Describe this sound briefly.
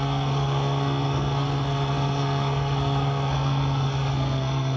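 Suzuki GSX-R 1000 K8's inline-four engine running at steady, low revs as the bike rolls at about 50 km/h, heard from a camera mounted on the bike. Wind and road noise lie underneath.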